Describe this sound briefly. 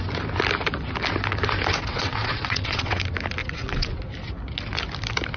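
Paper crepe wrapper being crumpled and folded in the hands: irregular crinkling crackles.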